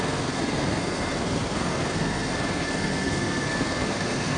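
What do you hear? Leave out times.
Helicopter turbine engine and rotor running on the ground.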